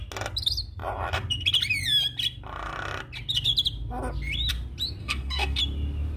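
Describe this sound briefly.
Javan myna singing vigorously: long phrases of rapid clicking rattles mixed with squeaky whistles and squawks, broken by short pauses.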